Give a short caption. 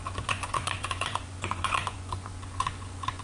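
Typing on a computer keyboard: bursts of rapid keystrokes with short pauses between them, over a steady low hum.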